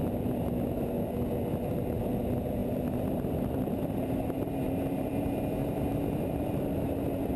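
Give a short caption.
A vehicle engine running under way over a constant loud noise.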